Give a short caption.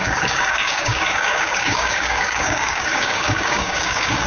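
Batter-coated vegetable pieces deep-frying in hot oil in a steel kadai: a steady sizzle with many small crackling pops.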